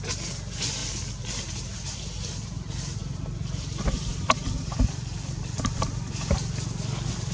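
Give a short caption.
Leaves rustling and twigs snapping in surges as macaques climb and shift among tree branches, with scattered sharp clicks and faint animal calls.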